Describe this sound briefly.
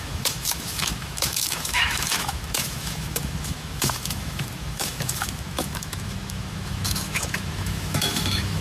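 A big chopping knife striking a young Malay dwarf coconut's husk and shell.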